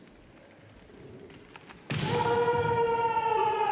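Kendoka's kiai: a loud, sustained shout that starts suddenly about halfway through and is held for about two seconds, sagging slightly in pitch. A few faint taps come before it.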